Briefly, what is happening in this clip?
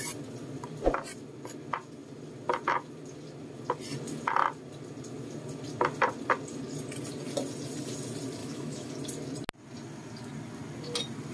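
Eggplant pieces frying in oil in a wok, sizzling and crackling, with a metal spatula knocking and scraping against the pan.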